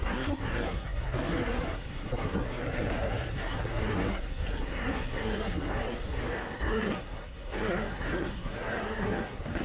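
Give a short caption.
Wind buffeting the microphone over the crunch and rattle of mountain bike tyres rolling on a gravel rhythm track, swelling and easing as the bike goes over each roller.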